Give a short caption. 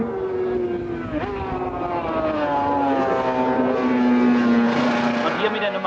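Racing motorcycle engines at high revs going past one after another, their pitch rising and falling as the riders change gear and as each bike passes.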